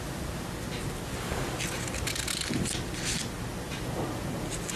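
Sheets of paper being handled and slid across a desktop: faint, short rustles and scrapes, a cluster about two seconds in and more near the end.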